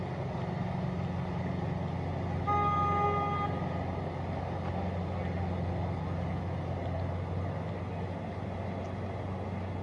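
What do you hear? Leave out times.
Steady low engine drone from a small harbour ferry boat motoring past.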